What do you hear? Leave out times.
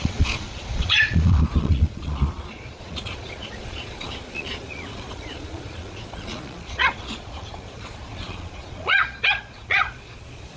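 Pomeranians yapping in short, high, sharp barks.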